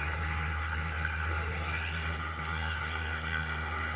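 Four-wheel-drive farm tractor's diesel engine running steadily under load as it drives up a slippery, rutted mud track.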